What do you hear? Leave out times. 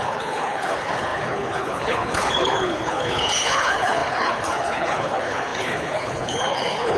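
Badminton being played on hardwood gym courts: many short, high sneaker squeaks, sharp racket strikes on shuttlecocks, and players' voices, all echoing in a big hall.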